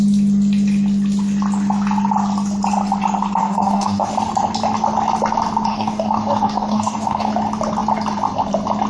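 Hydrogen-water dispenser pouring a measured 200 ml in a thin stream into a glass mug. The machine gives a steady low hum, which shifts slightly about three and a half seconds in, and the stream splashes and gurgles into the glass from about a second in.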